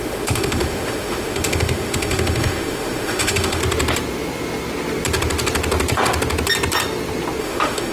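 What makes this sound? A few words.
clicking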